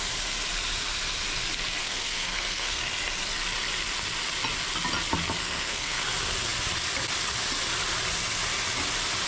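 Diced potatoes frying in hot ghee and oil in an aluminium pan, a steady sizzle, with a few light spatula scrapes around the middle as they are stirred.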